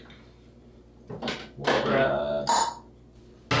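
A man's brief wordless vocal sound, a murmur, in the middle. It is followed by a sharp click and then a louder knock near the end as a bowl is taken from the kitchen counter.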